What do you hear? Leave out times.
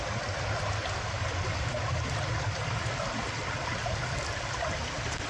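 Shallow creek water running steadily over flat stones and rocks.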